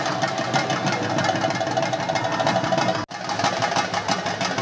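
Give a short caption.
Theyyam percussion ensemble of chenda drums played in a fast, unbroken roll.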